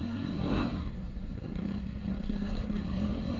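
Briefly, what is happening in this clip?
Yamaha YZ250F dirt bike's single-cylinder four-stroke engine revving up and down as it is ridden, its pitch rising and falling again and again.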